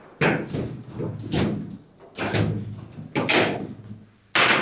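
Sharp knocks from play on a foosball table as the ball and rods strike: about six hits, each with a short ring, the loudest near the end.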